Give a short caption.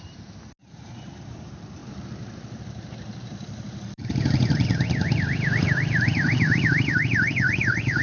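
Ambulance siren sounding a fast warble.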